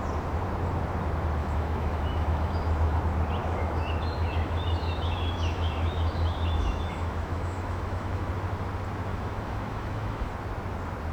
burg/wupper, burger höhe: evangelischer friedhof - the city, the country & me: protestant cemetery
windy afternoon, wind rustling through leaves, traffic noise of L 407
the city, the country & me: june 18, 2011